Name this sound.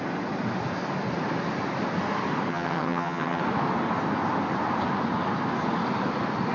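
traffic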